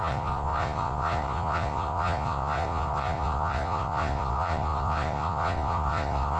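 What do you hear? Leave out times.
Electrolux Turbo Economia LTE06 6 kg washing machine running a wash cycle.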